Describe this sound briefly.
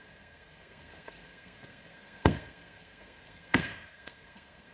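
Axe chopping into wood at the foot of a tree.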